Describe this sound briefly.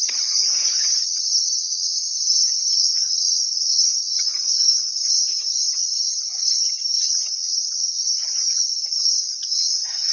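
Insects chirring steadily in a loud, high-pitched chorus.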